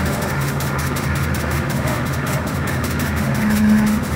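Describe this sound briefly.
Sponge dauber dabbing paint onto a painted tumbler.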